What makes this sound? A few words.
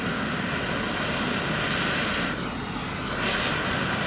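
blowtorch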